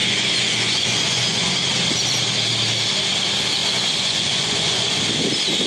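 Dense, steady chorus of a great mass of great-tailed grackles squealing and whistling as they gather to roost. A low vehicle hum from traffic runs underneath for about the first half.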